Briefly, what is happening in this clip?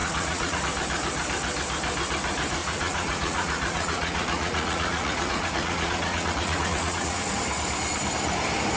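Band sawmill running and sawing lengthwise through a teak log: a steady engine-driven drone with a pulsing low throb under the hiss of the blade in the wood.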